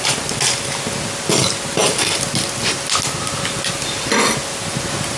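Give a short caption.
Irregular light clicks and clinks of metal fire tongs picking up glowing charcoal embers and dropping them into a small clay charcoal stove, with a wire grill net set on top.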